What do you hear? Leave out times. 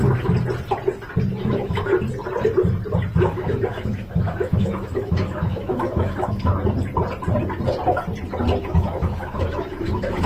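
Green heating fluid poured from a plastic jug into a radiator heating system's filler, gurgling and glugging irregularly as it runs in slowly.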